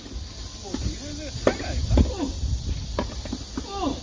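Tennis ball struck back and forth by rackets in a doubles rally: a run of sharp hits, the loudest close together in the middle, with short calls from the players between them.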